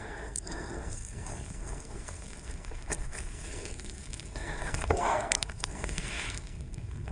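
Dry pine needles and twigs crackling and rustling close by as a hand brushes them aside from a mushroom on the forest floor, with irregular small clicks throughout.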